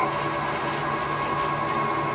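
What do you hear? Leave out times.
Electric tilt-head stand mixer running steadily, its flat beater creaming butter with powdered sugar in a steel bowl.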